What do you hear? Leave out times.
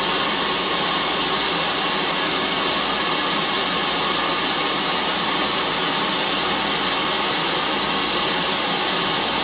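Steady hiss of noise, like static, unchanging throughout.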